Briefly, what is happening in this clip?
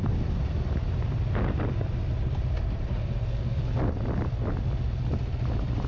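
Wind buffeting the microphone of a handlebar-mounted action camera over the steady running of a 1994 Kawasaki Vulcan 500's parallel-twin engine at cruising speed.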